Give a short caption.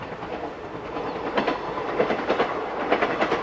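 A train passing by.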